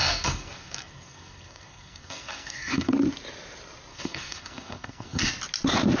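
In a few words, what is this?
hammer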